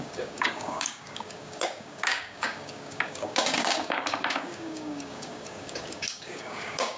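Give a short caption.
Backgammon checkers and dice clicking against the board and each other as a player makes moves: a string of sharp separate clicks.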